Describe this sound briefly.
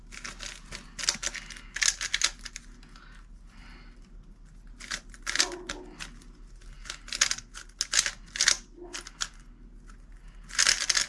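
3x3 plastic speed cube being turned fast by hand, its layers clicking and clacking in quick bursts with short pauses. The cube has just been lubricated and is being broken in.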